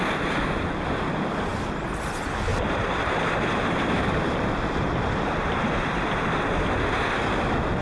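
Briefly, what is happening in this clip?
Strong wind buffeting the microphone over the wash of sea waves breaking on the rocks of the shore.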